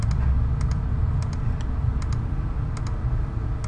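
Computer mouse clicks: about a dozen short, light clicks, many in quick pairs, over a steady low rumble.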